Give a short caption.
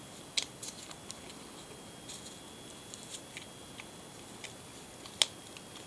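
Metal parts of a Garcia Mitchell 710 automatic clockwork fly reel clicking as the spool is handled and fitted back into the frame. A handful of sharp clicks come at uneven intervals.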